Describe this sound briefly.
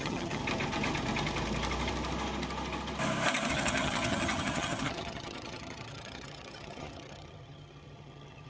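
Petrol-engined wood chipper running, its engine and cutting mechanism making a steady loud mechanical noise.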